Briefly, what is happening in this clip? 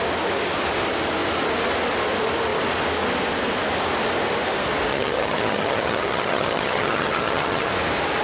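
Steady, loud wash of splashing water from swimmers racing freestyle in an indoor pool hall.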